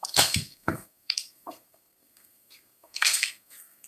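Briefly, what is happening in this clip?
Kittens play-fighting on a floor mat and a pair of woven-bamboo slippers: faint scattered scuffs, claw scratches and rustles as they tumble and bite.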